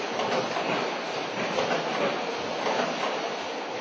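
Pasta bag bundling machine (film overwrapper) running with a steady mechanical noise.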